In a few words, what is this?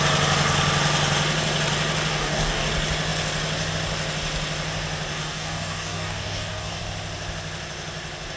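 SUV engine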